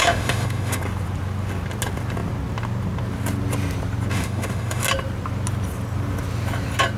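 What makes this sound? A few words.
hand tools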